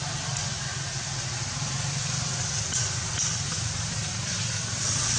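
A steady low engine-like hum, with two faint clicks about three seconds in.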